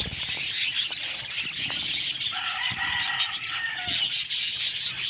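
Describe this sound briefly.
A flock of budgerigars chattering and warbling nonstop, with now and then a louder call standing out, and wings fluttering as birds bathe in wet grass. A few dull low thuds come through.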